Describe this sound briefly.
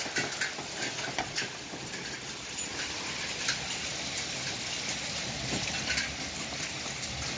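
Hailstorm: a dense, steady rattle of hailstones striking hard surfaces, with sharp clicks from single stones throughout.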